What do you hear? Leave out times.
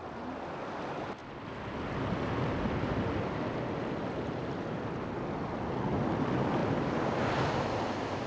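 Wind and sea noise over open water.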